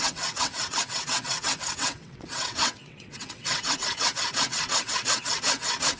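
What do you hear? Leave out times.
Hand sawing through wood with a wooden-framed saw.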